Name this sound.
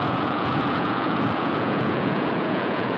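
rainstorm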